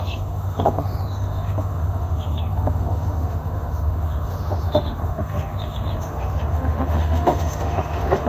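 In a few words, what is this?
chicken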